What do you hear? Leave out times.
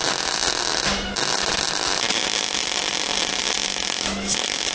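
Wire-feed welder arc crackling as the uniball cup is welded onto the J-bar tube.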